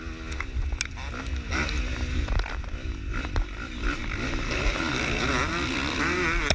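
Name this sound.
motocross bike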